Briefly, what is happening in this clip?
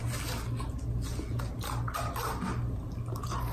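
A person eating chicken tinola soup with moringa leaves from a spoon: chewing, with irregular short wet mouth clicks and smacks, over a steady low hum.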